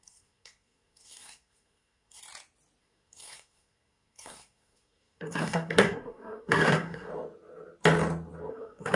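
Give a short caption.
Fabric scissors snipping along the edge of sewn cotton, trimming the seam allowance to cut down its thickness.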